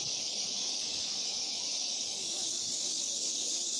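Steady, high-pitched chorus of insects droning continuously over a summer grass field at dusk, growing a little louder about three seconds in.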